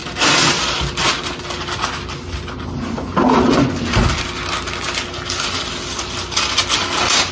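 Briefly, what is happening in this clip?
Kitchen handling sounds around a plastic mixing bowl.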